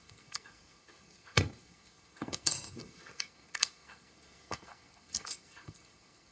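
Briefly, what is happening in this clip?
Gloved hands handling an Acer Iconia B1-723 tablet on a silicone repair mat: irregular clicks and knocks as its back case is turned and pressed.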